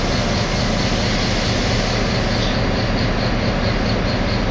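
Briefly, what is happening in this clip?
Diesel-electric locomotive running steadily as it pulls passenger coaches slowly along the track.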